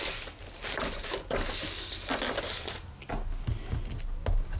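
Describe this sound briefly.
Sheets of paper rustling and crinkling as they are lifted and shuffled by hand, with light clicks and taps of handling.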